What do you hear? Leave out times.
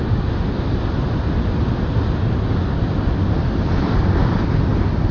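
Ocean surf washing continuously onto the beach, with wind buffeting the microphone.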